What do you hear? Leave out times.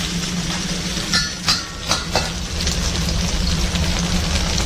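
Sliced beef sizzling in hot oil in a wok over high heat, searing while a spatula stirs and scrapes it, with a few sharp clicks of the spatula against the wok.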